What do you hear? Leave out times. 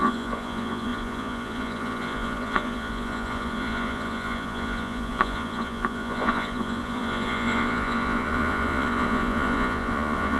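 Yamaha Ténéré motorcycle engine running at a fairly steady pace while riding, with a few sharp clicks and knocks.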